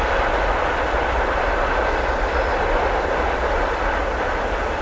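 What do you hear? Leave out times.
Wagons of a container freight train rolling away on the rails.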